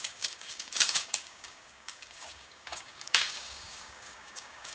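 Pokémon trading cards sliding and flicking against each other as they are pulled from a torn foil booster pack and fanned out in the hand: faint scattered rustles and light clicks, busiest in the first second or so, with the sharpest click a little past three seconds in.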